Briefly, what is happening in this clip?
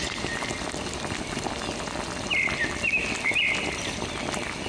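Water from a thin tube fed by a mini water pump pattering and splashing steadily onto sand and a mud-caked toy truck. A few short high chirps come in clusters several times over it.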